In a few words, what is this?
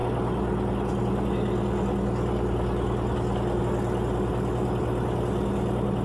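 aircraft engine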